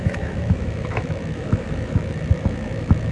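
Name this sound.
room noise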